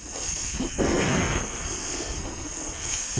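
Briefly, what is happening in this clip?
Water rushing and spraying off a wakeboard as it carves across a lake, with wind buffeting the microphone.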